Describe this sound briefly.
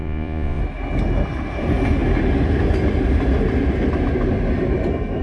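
Two TasRail 2050-class diesel locomotives running light engine approach a level crossing, whose warning bell rings steadily throughout.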